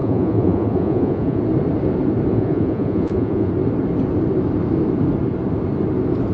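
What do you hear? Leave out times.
Inside the cabin of a Fiat Panda with the 1.0 naturally aspirated three-cylinder petrol mild-hybrid engine, the engine and road noise run steadily at highway speed.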